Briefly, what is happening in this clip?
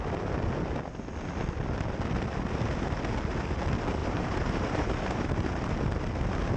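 Steady wind rush buffeting the microphone of a motorcycle riding at speed, with road and engine noise mixed in beneath.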